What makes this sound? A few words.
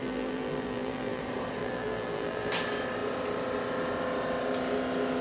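machine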